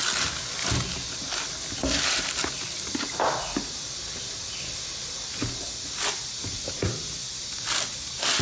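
Sneakers being handled in their cardboard shoe boxes: packing paper and plastic bags rustle in short bursts, with several soft thumps and taps as the shoes are moved. The loudest thumps come about a second, two seconds, seven seconds and eight and a half seconds in.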